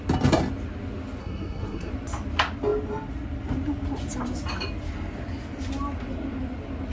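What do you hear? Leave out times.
A metal spoon clinking and scraping against a metal mixing bowl and a foil pie tin as creamy filling is spooned out.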